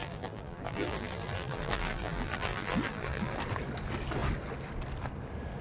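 River water running and lapping at a gravel shallows edge, with a scatter of small irregular splashes and clicks.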